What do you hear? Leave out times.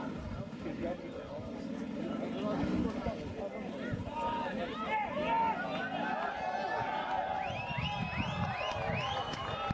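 Enduro motorcycle engine revving in bursts on a steep climb, under spectators' chatter and shouting.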